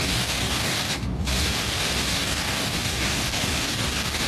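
Steady rushing noise inside a moving truck's cab in heavy rain: rain on the cab and windscreen with tyres on the wet expressway, over a low rumble. The hiss briefly drops away about a second in.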